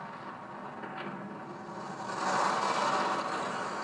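Film trailer soundtrack heard through room speakers: a rushing swell that builds about two seconds in, peaks a second later and eases off toward the end.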